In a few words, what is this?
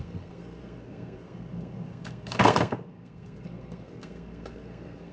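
refrigerator door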